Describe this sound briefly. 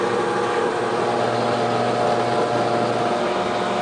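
Plastic recycling machinery running with a steady mechanical drone.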